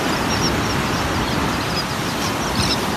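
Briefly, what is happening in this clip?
A flock of terns and gulls calling over steady surf and wind noise, with many short, high, chattering notes and rapid strings of calls.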